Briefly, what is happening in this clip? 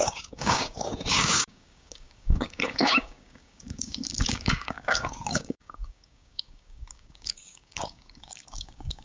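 Close-miked eating: bites and crisp, crunchy chewing in short irregular bouts, with a few brief pauses.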